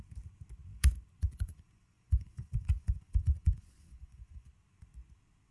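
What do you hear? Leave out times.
Typing on a computer keyboard: irregular keystrokes, a handful of them noticeably louder clicks.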